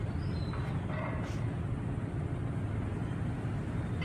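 Steady low background hum with no distinct event, and a faint brief sound a little over a second in.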